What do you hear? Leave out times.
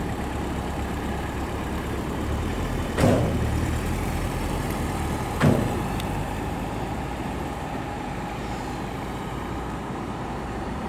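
1986 Alfa Romeo Spider's 2.0-litre four-cylinder engine running steadily.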